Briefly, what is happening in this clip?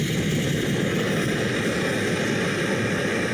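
Jetboil Flash canister stove being lit and burning.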